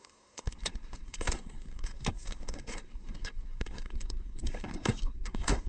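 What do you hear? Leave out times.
A few faint clicks.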